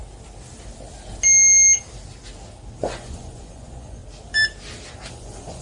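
PAX S80 card terminal beeping as it finishes installing a firmware update and goes to reboot: one steady half-second beep about one and a half seconds in, a faint click, then a second, shorter beep near the end.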